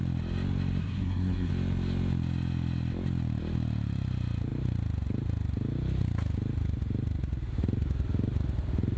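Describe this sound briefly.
Yamaha WR155R's single-cylinder engine through a Norifumi Rocket 4 aftermarket exhaust, riding in traffic. Its note rises and drops again and again as the throttle opens and the gears change.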